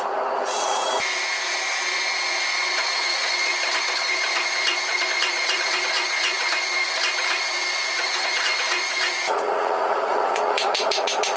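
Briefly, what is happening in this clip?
A few hammer blows on red-hot steel on the anvil.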